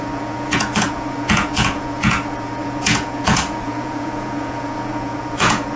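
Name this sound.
keyboard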